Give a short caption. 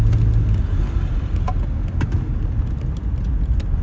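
Tyre and road noise heard inside a moving car.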